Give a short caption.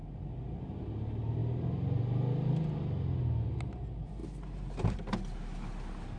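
A repeating two-tone warning chime.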